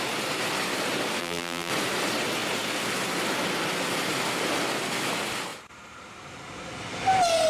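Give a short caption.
Freight train of covered sliding-wall wagons rolling past close by, a steady rushing of wheels on rail.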